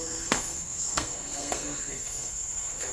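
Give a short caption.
Insects trilling: one steady, continuous high-pitched note.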